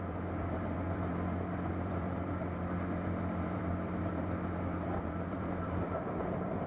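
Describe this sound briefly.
Interior running sound of a JR 201 series electric train, heard inside a motor car.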